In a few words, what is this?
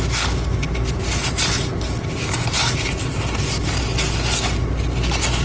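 trading cards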